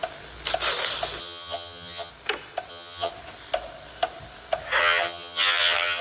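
Grandfather clock ticking steadily, about two ticks a second. Two louder breathy hisses come near the end.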